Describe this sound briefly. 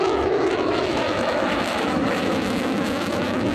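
F-22 Raptor's twin afterburning turbofan jet engines running at high power during hard manoeuvres. It is a continuous loud roar with a phasing whoosh that sweeps up and down in pitch again and again as the jet turns and passes.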